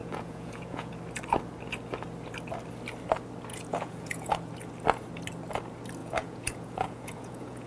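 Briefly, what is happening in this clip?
Close-up eating sounds of raw beef-and-octopus tangtangi and seasoned raw chicken feet: biting and chewing, many short clicks and crunches at irregular intervals.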